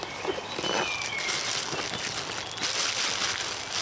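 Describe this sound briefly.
A nylon rucksack being unzipped and rummaged through: rustling fabric, zipper runs and small clicks.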